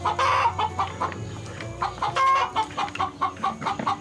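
Hens clucking loudly in a quick run of short, repeated calls: the "egg sounds" hens make around laying.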